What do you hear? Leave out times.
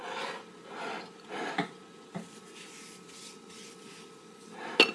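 Ceramic dishes being handled: three soft scraping or rubbing sounds.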